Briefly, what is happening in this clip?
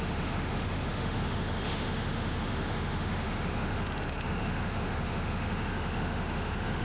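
Cabin noise inside a large passenger vehicle on a city avenue: a steady low rumble with road noise.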